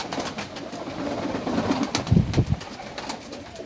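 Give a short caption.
A loft full of domestic pigeons: rapid overlapping taps and wing flaps.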